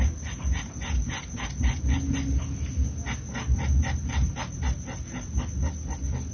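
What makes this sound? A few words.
marker on paper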